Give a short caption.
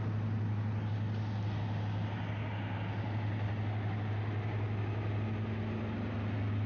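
Class 55 Deltic diesel locomotive passing under power with its coaches, its two Napier Deltic two-stroke engines giving a steady loud drone.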